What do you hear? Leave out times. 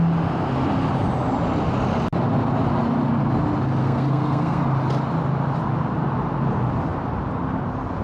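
Street traffic: a motor vehicle engine running with a low, steady hum over road noise.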